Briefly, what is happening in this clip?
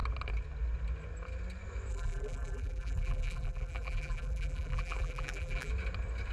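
Race car engine heard from inside the car on a dirt oval, running hard with revs rising and falling, among frequent knocks and rattles.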